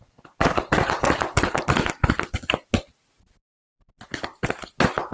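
A deck of tarot cards being shuffled by hand: a sharp click at the start, then a quick run of card flicks and slaps for about two seconds, a pause, and more shuffling near the end.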